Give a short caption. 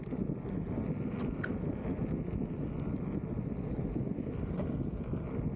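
Wind buffeting the camera microphone while riding an electric unicycle along pavement, a steady low rumble with a few light clicks from the ride.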